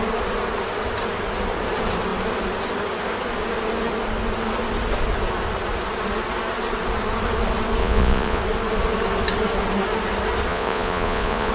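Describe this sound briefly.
A crowd of honey bees buzzing in a steady hum as they fly around and land on a feeder.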